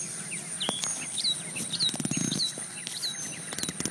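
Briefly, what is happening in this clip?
Birds chirping in short repeated calls over a steady high-pitched insect drone.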